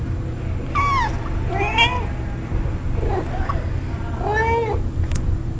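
Newborn kitten mewing: about four faint, high-pitched mews roughly a second apart, each bending in pitch.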